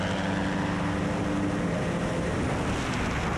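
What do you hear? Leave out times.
Two dirt bikes drag racing at full throttle: a 2001 Honda CR250's two-stroke single close up and a 2016 KTM 350's four-stroke engine alongside.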